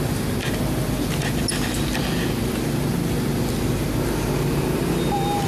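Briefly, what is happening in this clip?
Long-tailed macaques giving a few brief, high squeaks, with some light clicks, over a steady low background hum.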